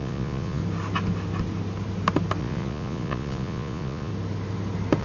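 About six faint, short computer mouse clicks, single and in a quick pair, spread over a few seconds over a low steady electrical hum.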